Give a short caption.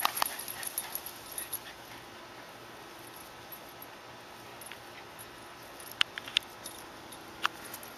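Two small pug-type dogs making faint, scattered whimpers and small dog noises while playing and being petted, with a few sharp clicks in between.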